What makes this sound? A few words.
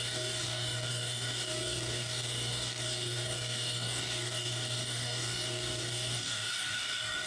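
lathe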